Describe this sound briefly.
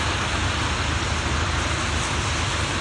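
Steady low rumble of a distant CSX diesel freight train approaching.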